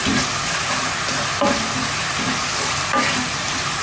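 Wooden spatula stirring onions and spice powders frying on low heat in a nonstick pan: a steady sizzle with scraping strokes. The spatula knocks sharply against the pan twice, about one and a half seconds in and again about three seconds in.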